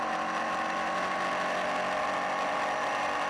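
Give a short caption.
Onboard sound of a Formula Vee racing car's air-cooled Volkswagen flat-four engine running hard at speed.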